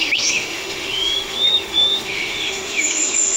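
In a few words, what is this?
cow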